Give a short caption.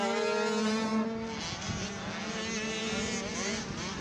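Small racing ATV engine revving hard and easing off again and again as the quad is ridden around a motocross track.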